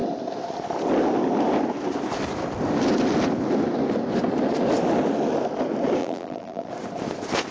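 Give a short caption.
Loud rumbling and rustling from a covered camera microphone, swelling and fading.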